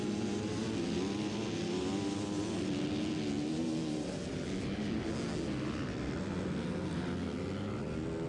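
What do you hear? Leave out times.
A field of dirt bikes leaving the line at a motocross race start, engines at full throttle. The nearest bike, a Yamaha WR, rises and falls in pitch repeatedly as it pulls away.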